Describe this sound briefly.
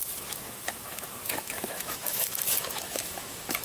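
A border collie's teeth biting and gnawing at a wooden stick.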